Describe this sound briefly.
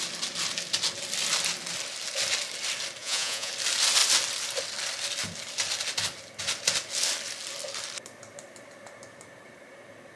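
Disposable plastic gloves crinkling and rustling as hands press a meat filling onto shiitake mushroom caps.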